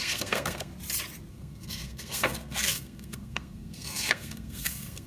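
Sketchbook pages being turned by hand: paper rustling and sliding in a series of short swishes, with a few light clicks.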